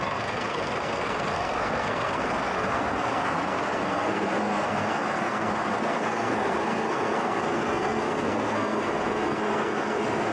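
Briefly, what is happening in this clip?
Two diesel tractors, a Mahindra Arjun 605 and a Sonalika, running hard under heavy load as they pull against each other in a tug-of-war.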